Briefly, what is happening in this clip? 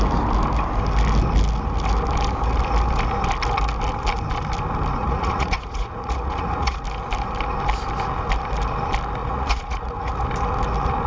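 Bicycle riding noise: wind rumbling on a bike-mounted camera's microphone, with frequent rattles and clicks from the bike and mount over bumps in the pavement.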